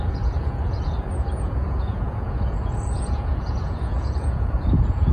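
Outdoor ambience: a steady low rumble with small birds chirping in short high notes throughout, and a few low thuds about four and a half seconds in.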